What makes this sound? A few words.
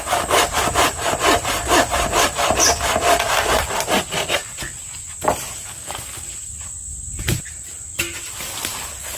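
hand saw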